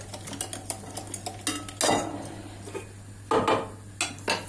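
Wire whisk stirring a yogurt, egg and flour mixture in a glass bowl, then several sharp metal clinks of a ladle and whisk against the pot and bowl, the loudest about one and a half seconds in. The hot broth is being worked in a little at a time so the mixture does not form lumps.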